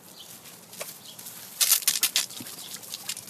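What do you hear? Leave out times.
Garden hose spray splashing while a dog bites at the water stream.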